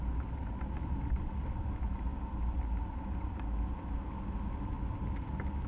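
Airflow buffeting the microphone of a camera mounted on a hang glider in flight: a steady rushing, rumbling wind noise, with a faint steady high tone underneath.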